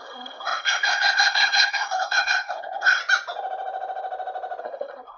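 Laughing kookaburra calling at close range. A steady rolling note breaks, less than a second in, into a loud run of fast, rhythmic laughing notes, then settles into a quieter rapid chuckle that fades out near the end.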